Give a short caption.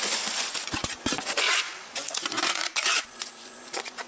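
A styrofoam box being closed and sealed with brown packing tape: foam rubbing and creaking, and tape pulled off the roll in rasping bursts.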